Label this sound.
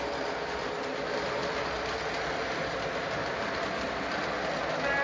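model train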